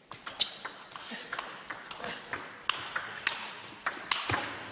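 Table tennis rally: the ball clicking sharply off the bats and the table, about three hits a second.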